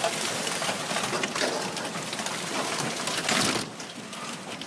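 Hail storm: hailstones and heavy rain pelting the ground and parked cars, many sharp ticks over a steady hiss. A louder burst comes about three and a half seconds in, after which the storm sounds quieter.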